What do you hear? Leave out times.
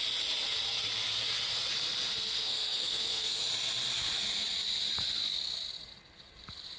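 Micro-Trains Z scale F7 model locomotive running on its track loop: a steady high-pitched whir of the tiny electric motor and gear train with wheels on rail, a smooth runner.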